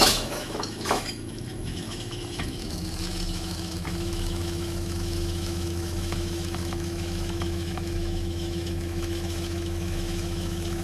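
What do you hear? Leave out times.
Electric potter's wheel running with a steady hum while a loop trimming tool scrapes the foot ring of a leather-hard clay pot.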